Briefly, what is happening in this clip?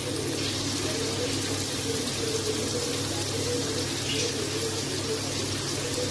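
Hands rubbing the charred skins off roasted eggplants in a tub of water, with small sloshes and drips, over a steady hiss and low hum.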